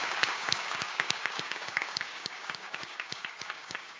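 Audience applause: many people clapping, gradually thinning and fading out.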